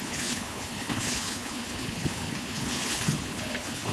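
Fire engine running, a steady low rumble with a hiss over it.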